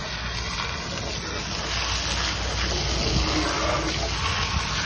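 Garden-hose spray hitting the truck's aluminum diamond-plate running board and wheel area, a steady hiss of water splashing off metal as caked dirt is washed away.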